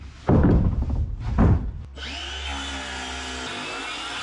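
Two heavy wooden thumps as a long mahogany board is set down on the plywood workbench, then a Makita cordless circular saw running steadily with a motor whine for about two and a half seconds, cutting off suddenly near the end.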